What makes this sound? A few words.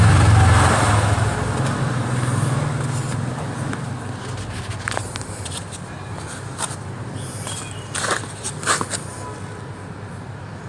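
microphone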